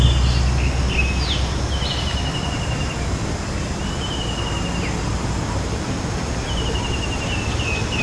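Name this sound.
gong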